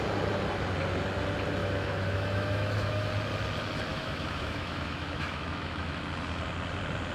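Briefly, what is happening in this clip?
Diesel tractor engines running steadily.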